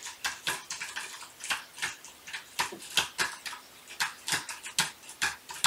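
An irregular run of light, sharp clicks, about three a second.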